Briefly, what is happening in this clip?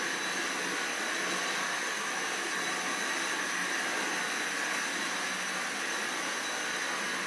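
Cordless stick vacuum cleaner running steadily on the floor, its motor giving a steady high whine over the rush of air.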